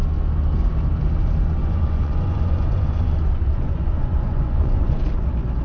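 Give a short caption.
Classic Mini's engine and road noise heard from inside the cabin while driving: a steady low drone.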